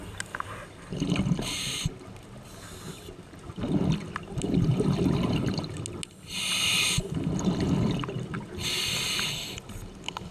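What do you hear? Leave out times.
Scuba diver's regulator breathing heard underwater: hissing inhales alternate with bubbling exhales over several breath cycles, with scattered small clicks.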